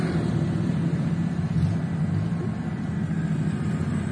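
Rice combine harvester running steadily with a low engine drone as it works through standing rice.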